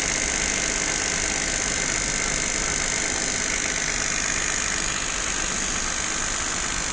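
Homemade electromagnetic oscillator, two copper coils flapping a pair of paper wings, running with a faint steady whir and rattle over a constant hiss.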